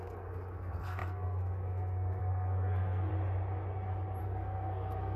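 A steady low motor hum with a faint higher whine over it, a little louder from about halfway.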